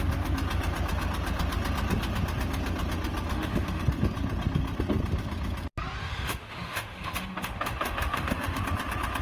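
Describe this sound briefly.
Vladimir T-25 tractor's air-cooled two-cylinder diesel running, heavy and low while the tractor moves with its loaded carrier box.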